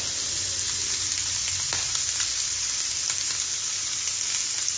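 Shrimp frying in a hot pan: a steady sizzle with scattered sharp pops, the loudest about two seconds in.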